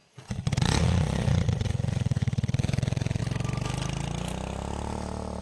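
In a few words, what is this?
engine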